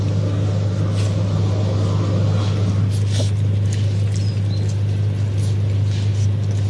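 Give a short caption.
Shiba Inu puppies eating raw mince from a plate: many small smacking and clicking sounds of mouths, plate and paws.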